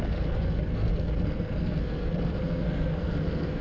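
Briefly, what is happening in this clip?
Motorcycle engine running steadily.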